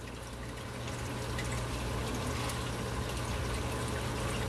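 Calcium reactor effluent trickling from the gas-off chamber's outlet into a small plastic sample cup, growing steadily louder. A steady low hum runs underneath.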